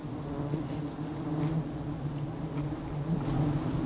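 A mass of wild honey bees buzzing around their open hanging comb: a steady, low, wavering hum.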